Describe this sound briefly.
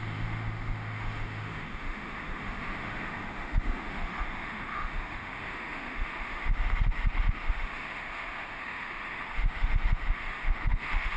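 Wind on the microphone and road noise from a bicycle riding along a city street.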